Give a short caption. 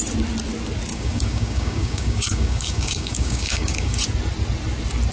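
Hard-boiled egg shell being peeled by hand: faint, irregular crackles and clicks as the cracked shell breaks into flakes and pulls away.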